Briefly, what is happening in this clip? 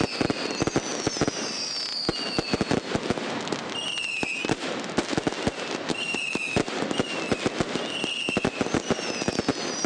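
Fireworks display: dense, continuous crackling and popping of bursting shells and crackling stars, with short falling whistles repeating through it.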